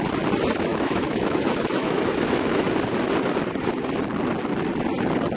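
Wind buffeting the camera's microphone: a loud, steady, low rumble that covers everything else.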